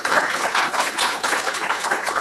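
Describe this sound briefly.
Audience applauding, many hands clapping at once.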